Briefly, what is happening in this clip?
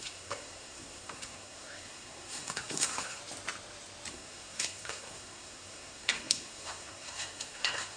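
Split kindling sticks knocking and clattering as they are laid by hand in the firebox of a cast-iron wood stove, with clanks from the stove's metal. Scattered irregular knocks.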